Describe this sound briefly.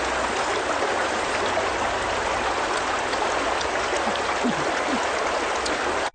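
Shallow river running steadily over rocks, a continuous rushing of water, with a few faint clicks.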